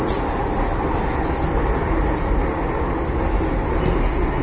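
Delhi Metro train running at speed, heard from inside the carriage: a steady low rumble of wheels on rail, with a few faint high squeaks in the first couple of seconds.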